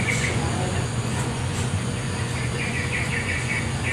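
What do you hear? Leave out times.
Ruby-throated bulbul (kutilang emas) giving faint runs of rapidly repeated high notes.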